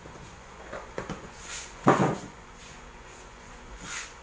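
A few knocks and clunks of a plastic seasoning bottle handled and set down on a tabletop, the loudest about two seconds in, with brief scraping rustles of hands at the food tub.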